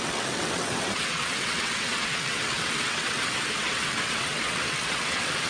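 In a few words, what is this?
waterfall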